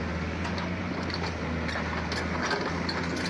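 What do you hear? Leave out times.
Crawler tractor's diesel engine running steadily as it moves along a dirt track hauling pine logs.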